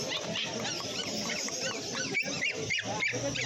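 Caged puppies yipping and whimpering in short, quick high calls, several a second, with one louder yelp near the end.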